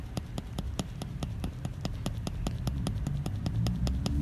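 14 hard shading needle in a manual permanent-makeup hand tool tapping rapidly into a practice mat, a steady run of light clicks at about six or seven a second that stops near the end.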